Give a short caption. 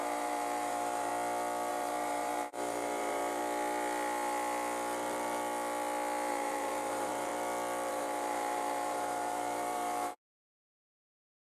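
Homemade shaker table running, vibrating a wooden mold filled with a thick cement and grog mixture so that it flows and levels.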